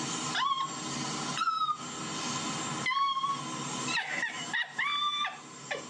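Steady jet-engine hiss on an airport apron, dropping out a few times. Several short, high squeals rise in pitch over it.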